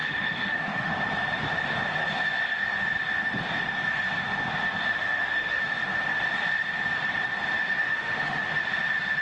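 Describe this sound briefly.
F-14 Tomcat jet engines at taxi power: a steady high-pitched whine that holds one pitch over a constant rumble.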